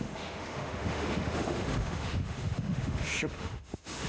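Close rustling and rubbing of clothing against the microphone as a bead necklace is pulled over the head and settled at the collar.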